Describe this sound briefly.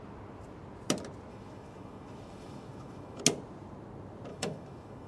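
Sharp plastic clicks of wiring plugs and a replacement control board being clipped into place in an air-conditioning outdoor unit.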